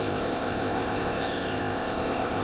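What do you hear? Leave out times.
Steady motor hum holding several fixed tones over a low rumble, unchanging throughout.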